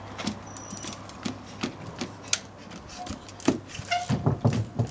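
Trials bike hopping on its back wheel across wooden pallets and crates: irregular knocks and thumps of tyre and rim on wood, coming quicker and louder near the end.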